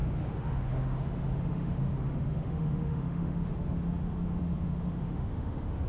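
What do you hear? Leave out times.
A car's engine and road noise heard from inside the cabin as a steady low rumble.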